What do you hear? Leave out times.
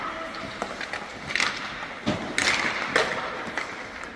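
Ice hockey practice in an echoing indoor rink. Skate blades scrape the ice, and sticks and pucks give sharp, irregular clacks against the ice and boards, with distant voices of players.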